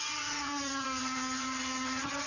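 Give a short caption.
Oscillating multi-tool with a brand-new blade cutting through a wooden boat's hull plank, a steady buzzing whine whose pitch wavers as the blade bites.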